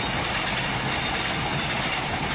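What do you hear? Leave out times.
Container wagons of a freight train passing at full speed: a steady rumble and clatter of steel wheels on the rails.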